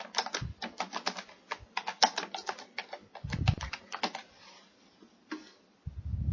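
Typing on a computer keyboard: a quick run of keystrokes for about four and a half seconds, then a few scattered clicks.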